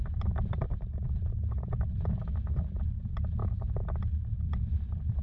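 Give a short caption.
A vehicle driving fast on a dirt road, heard from inside the cabin: a loud, steady, deep rumble of tyres and running gear, with frequent sharp ticks and knocks scattered irregularly over it.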